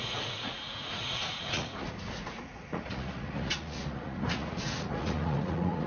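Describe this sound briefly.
Tram ride heard from inside the car.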